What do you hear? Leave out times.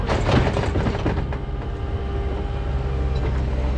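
Skid steer loader's diesel engine running under load as its bucket dumps wet manure into a manure spreader.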